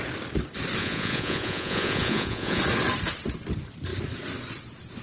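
Gift wrapping crinkling and rustling as a present is pulled open by hand, loudest in the middle, with one sharp knock about half a second in.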